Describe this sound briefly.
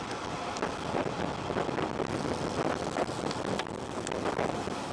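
Wind rushing over the microphone of a camera riding in a road bike race, with steady road and tyre noise and scattered sharp knocks from bumps.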